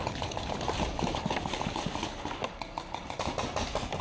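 Paintball markers firing: a fast, uneven string of sharp pops.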